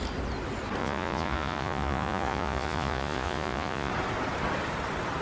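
Steady outdoor street noise with a strong low rumble.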